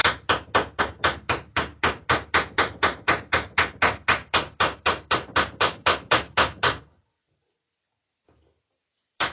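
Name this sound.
hammer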